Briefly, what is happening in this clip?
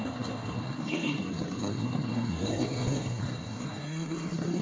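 Steady street traffic noise from passing cars.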